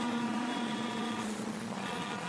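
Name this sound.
bead roller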